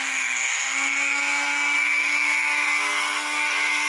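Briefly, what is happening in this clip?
Dremel rotary tool with a wire brush running steadily at high speed, its pitch sagging briefly a few times as the brush bears on the cuckoo clock's pivots and verge to clean off burrs.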